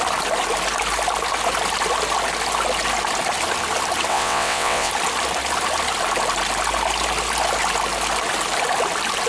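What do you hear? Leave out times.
Running water, a stream trickling and babbling steadily without a break.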